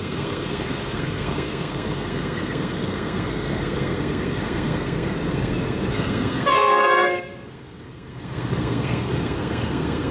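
Pacific National NR-class diesel freight locomotive departing at low speed, its engine running with a steady low rumble. About six and a half seconds in, its horn gives one short, loud, multi-note toot.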